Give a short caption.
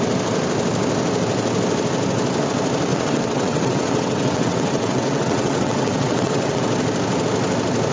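Computerized embroidery machine running steadily, its needle head stitching silver metallic cord onto fabric at an even pace.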